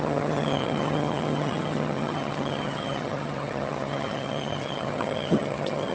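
Rural outdoor ambience: a steady low background noise with faint chirping repeated in short runs, and a single soft thump near the end.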